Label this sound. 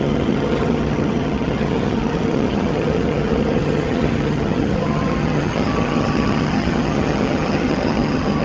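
backhoe loader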